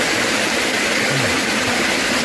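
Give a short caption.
Heavy rain falling steadily, an even hiss of rain pouring down.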